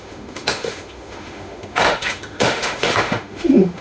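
A metal spoon clinking and knocking against a glass cup and a tin can as instant soup powder is tipped and scooped into the glass. The sharp taps come irregularly, about half a dozen of them, the loudest about two seconds in.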